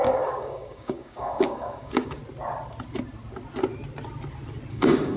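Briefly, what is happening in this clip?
Fluffy shampoo slime being stretched, poked and pressed by hand: a run of sharp pops and clicks as trapped air bursts, with a few short squishes.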